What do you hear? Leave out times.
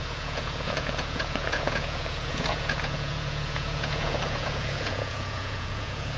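Jeep Cherokee XJ engine running at low revs while crawling up a rutted dirt trail.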